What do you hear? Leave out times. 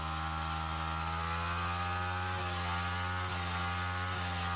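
Yamaha MT-15's 155 cc single-cylinder engine held at high, steady revs during a burnout, the rear tyre spinning on the road.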